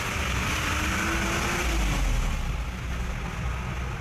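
A motor's steady rumble and whir, swelling to its loudest about halfway with a faint hum that rises and then falls, and cutting off suddenly at the end.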